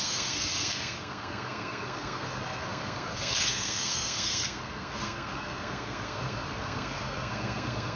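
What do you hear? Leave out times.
Filtronik Industries industrial vacuum cleaner running steadily with a loud suction hiss.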